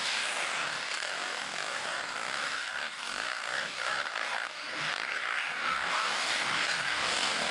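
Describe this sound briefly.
Motocross bikes' engines running and revving hard on a dirt track, their pitch rising and falling as the riders pass and accelerate.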